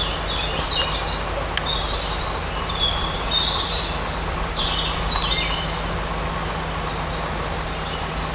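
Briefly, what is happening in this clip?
Evening field ambience: an insect's steady high trill runs throughout.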